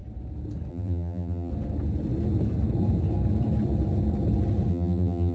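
Scania DC13 inline-six diesel of a Scania K410 double-decker coach, heard from inside the lower deck while under way: a steady low drone that fades in over the first couple of seconds and then holds even.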